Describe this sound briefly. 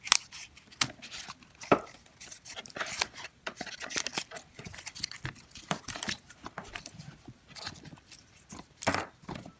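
Cardboard packaging insert being handled as earbuds and their cable are worked free of it: irregular rustling, scraping and sharp clicks.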